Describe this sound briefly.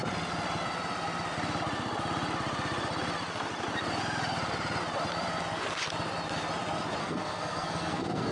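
Motorcycle engine running while riding on a gravel road, with steady road and wind noise.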